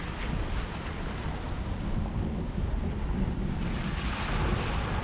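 Wind buffeting the microphone: a steady low rumble, with a broader hiss that swells up about four seconds in.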